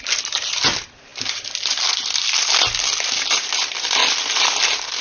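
Thin plastic packaging of a diamond painting kit crinkling continuously as it is handled, with two soft knocks, about a second in and again near three seconds.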